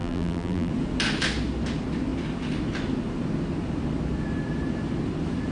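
Small metallic clicks and scrapes of a MIG/MAG welding torch's contact tip being screwed back into its holder, with a quick cluster of clicks about a second in, over a steady low hum. The sound cuts off to silence near the end.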